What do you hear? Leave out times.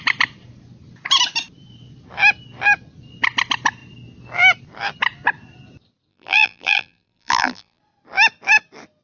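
Common moorhen calling: short bursts of quick repeated call notes.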